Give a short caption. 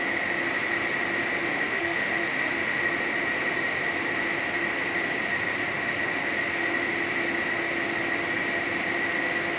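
Steady factory din from a running HDPE/PP tape extrusion line, an even machine noise with a steady high whine and a lower hum over it.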